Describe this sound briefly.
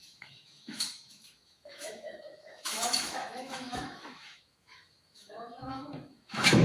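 A bench being handled and shifted on a tiled floor: scattered knocks early on.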